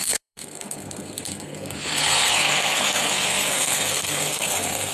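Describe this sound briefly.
Hot dosa tawa sizzling.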